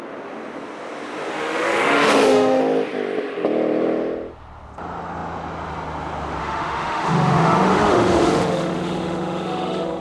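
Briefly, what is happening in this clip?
Ford Mustang Dark Horse's 5.0-litre V8 exhaust, the engine pulling up through the revs in several runs, each climbing in pitch.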